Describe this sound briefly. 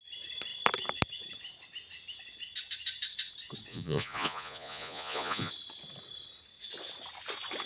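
Night insect chorus of steady high-pitched trills at several pitches, over footsteps sloshing through swamp water and brushing through undergrowth.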